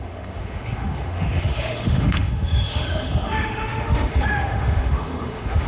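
A baseball bat hitting a pitched ball once, a sharp crack about two seconds in, over low wind rumble on the microphone and people talking nearby.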